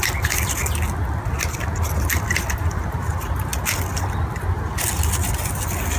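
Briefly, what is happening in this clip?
Hand pruning shears snipping dry, dead geranium stems.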